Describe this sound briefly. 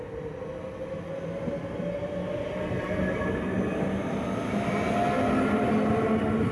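NS VIRMm double-deck electric multiple unit accelerating out of the station and passing close by. Its traction motors whine in a pitch that rises as it speeds up, over a rumble of wheels on rail.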